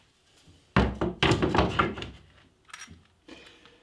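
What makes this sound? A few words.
cordless drill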